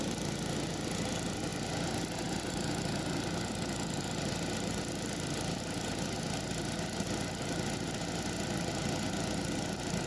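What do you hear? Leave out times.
Small engine running steadily at one speed, with the steady hiss of a rail-welding preheating burner.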